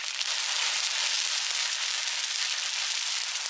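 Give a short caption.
Food sizzling in hot oil in a cooking pan.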